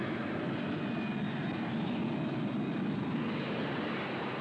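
Hawker P.1127's Pegasus vectored-thrust turbofan running as the jet hovers, a steady rushing jet noise that swells a little midway.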